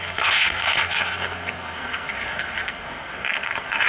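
Fishing gear being handled on the ground: two short bursts of clattering and scraping, one about half a second in and one near the end.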